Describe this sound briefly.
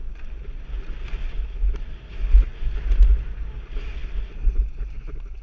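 Wind buffeting the microphone over the rumble of mountain bike tyres rolling fast on a dirt trail, with scattered knocks and rattles from the bike over bumps.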